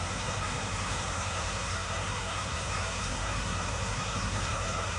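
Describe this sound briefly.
Tractor-driven thresher running steadily under load as crop is fed in: the tractor's diesel engine and the spinning threshing drum and fan make a loud, continuous drone with a steady high whine over it.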